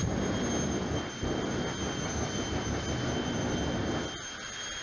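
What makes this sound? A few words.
jet engine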